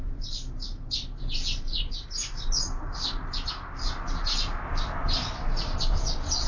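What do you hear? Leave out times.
Sparrows chirping in a quick, unbroken run of short high notes.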